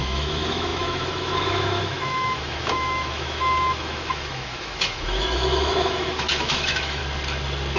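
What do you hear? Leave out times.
Excavator's diesel engine running under changing hydraulic load while its Waratah saw/delimber head works, with scattered sharp knocks and cracks.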